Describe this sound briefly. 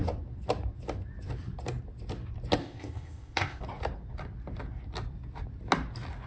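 Small screwdriver taking out a laptop's bottom-case screws: faint, irregular light clicks and taps as the bit seats in each screw and turns it out, with an occasional louder tick.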